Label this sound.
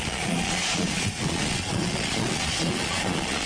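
steam locomotive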